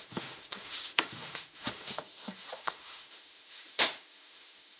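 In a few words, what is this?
handling noise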